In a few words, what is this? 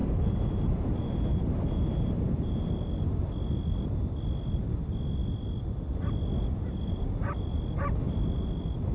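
frogs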